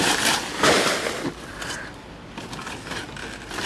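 Heavy plastic sacks of landscaping material crinkling and rustling as they are grabbed and tossed out of a car's hatch, with two sharp hits near the start, the louder one about a second in.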